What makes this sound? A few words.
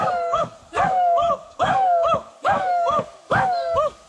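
chanting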